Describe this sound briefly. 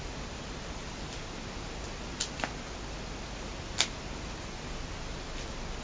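A handful of short, sharp clicks and ticks, about six.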